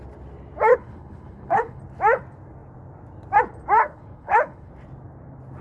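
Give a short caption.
A dog barking over and over: about fifteen short, high barks, some single and some in quick pairs.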